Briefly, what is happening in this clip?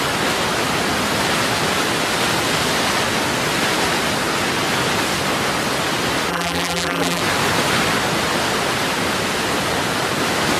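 Waterfall rushing steadily: an even wash of falling-water noise with no breaks or changes.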